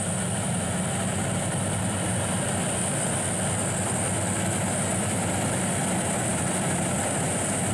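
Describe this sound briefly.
FMWorld WD102Pro rice combine harvester running while it cuts standing rice.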